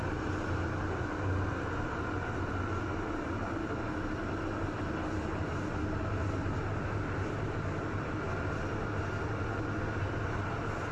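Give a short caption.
MTR M-train electric multiple unit running.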